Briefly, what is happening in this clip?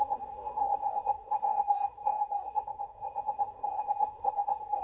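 Ham radio beacon received in CW mode on a Kenwood TS-2000 transceiver: a single steady-pitched tone keyed on and off as Morse code, over a continuous hiss of band noise.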